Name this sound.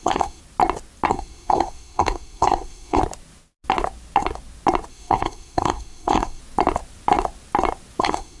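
horse hooves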